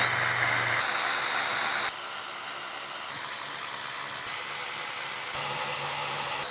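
Cordless ratchet's motor whirring steadily as it runs out the 10 mm intake manifold bolts, starting suddenly, with abrupt shifts in level about every second.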